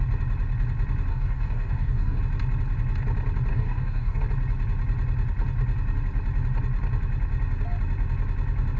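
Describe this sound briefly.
Off-road side-by-side engine idling steadily close by, with a strong low rumble.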